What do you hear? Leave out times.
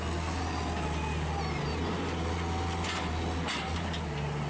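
Diesel engines of a rear-loader garbage truck and a small grapple wheel loader running, their pitch stepping up and down as they work. Scattered clanks and knocks of bulk trash being handled.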